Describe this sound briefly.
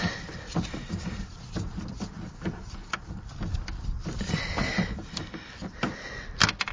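Plastic cowl panel of a Ford Windstar being handled and worked loose with hand tools: plastic scraping and rubbing, with scattered clicks and knocks.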